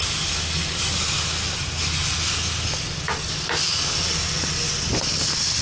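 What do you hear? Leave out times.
Rice-flour and egg batter sizzling steadily on a hot oiled flat griddle as it is squeezed on in thin lines.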